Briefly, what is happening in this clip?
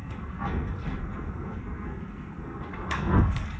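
Storm-force wind rumbling and howling against a building, with scattered creaks and clicks from the structure.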